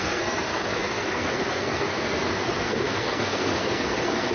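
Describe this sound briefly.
Shallow rocky stream running and splashing over boulders in small cascades, a steady rush of water.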